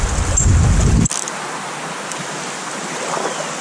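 Wind buffeting the microphone with a low rumble, cutting off abruptly about a second in, followed by a faint steady hiss.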